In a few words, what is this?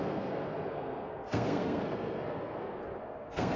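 rifle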